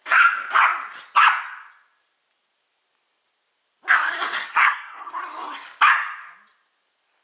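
Dog barking: three quick barks about half a second apart, then after a pause a longer run of barks starting about three and a half seconds in.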